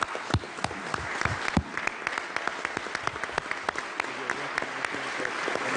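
A roomful of people applauding, steady dense clapping with a few loud claps close by.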